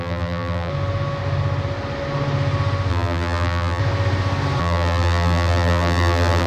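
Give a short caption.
KiwiRail diesel-electric locomotive working under power.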